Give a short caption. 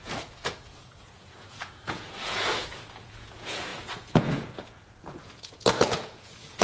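A large cardboard shipping box and its packaging being handled and opened: a run of irregular knocks and thumps.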